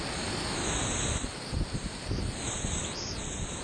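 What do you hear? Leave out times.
Whitewater rapid rushing loudly and close around a kayak, with splashing water.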